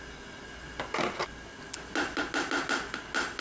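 A metal spoon clinking against a glass measuring cup of sauce: a few clinks about half a second in, then a quick run of about ten sharp clinks, some five a second, that stops near the end.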